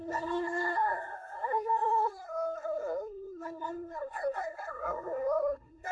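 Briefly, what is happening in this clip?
Dogs howling.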